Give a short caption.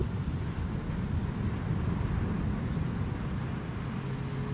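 Ocean surf breaking and washing up a sandy beach, with wind buffeting the microphone in a low rumble.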